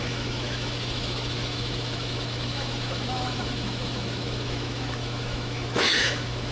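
Steady low hum and faint hiss, broken about six seconds in by one short, loud burst of noise.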